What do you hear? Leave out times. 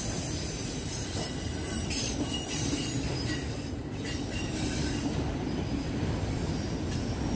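Empty autorack freight cars rolling past on a slowing freight train: a steady rumble of steel wheels on rail, with thin high wheel squeals and scattered knocks from the cars.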